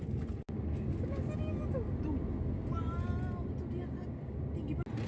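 Steady low road and engine rumble inside a moving car's cabin, with faint voices in the background. The sound drops out for an instant about half a second in and again near the end.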